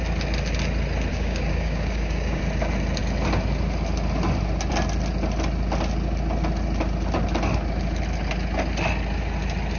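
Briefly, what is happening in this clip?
A tractor engine idling steadily, with occasional sharp cracks of twigs and branches snapping underfoot.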